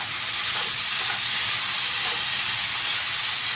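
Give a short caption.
Diced chicken frying in a non-stick pan on a portable gas stove, a steady sizzle as it browns, with occasional light taps of the utensil stirring and chopping the pieces.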